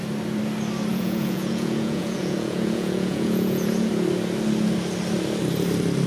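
An engine running steadily with a low, even hum that swells slightly in the middle.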